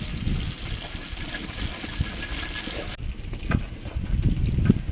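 Dried salted fish sizzling in hot oil in a pan while its vinegar-and-sugar sauce cooks down to a caramel, leaving only oil. The steady sizzle cuts off suddenly about three seconds in, leaving a quieter low rumble with a few faint clicks.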